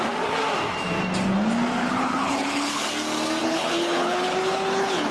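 Drag-race cars (a Corvette against a Mustang) launching down the strip. An engine's pitch climbs steadily, drops at an upshift about half a second in, climbs again, and shifts once more near the end.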